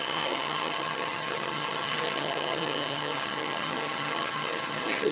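Electric mixer running at a steady speed with an even motor hum, beating a candy mixture of cooked sugar syrup and gelatin.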